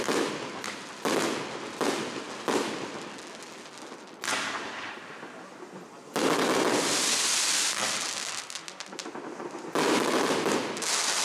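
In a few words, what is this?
fireworks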